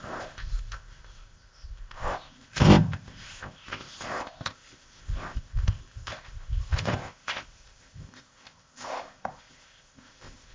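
Irregular knocks, taps and rubs of flatbread making: thin wooden rolling pins and a wooden turning stick working dough on wooden boards and on a domed metal griddle, the loudest knock about two and a half seconds in.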